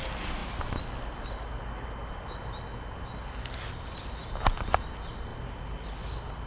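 Outdoor ambience: a steady high-pitched insect drone over a low rumble, with a couple of sharp clicks about four to four and a half seconds in.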